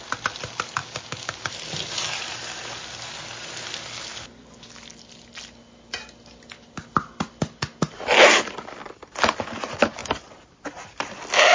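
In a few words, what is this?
frying pan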